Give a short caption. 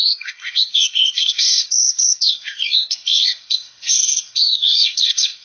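Oriental magpie-robin singing.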